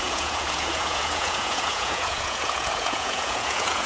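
A dense shoal of pond fish thrashing and splashing at the water's surface, a steady churning, splashing water noise.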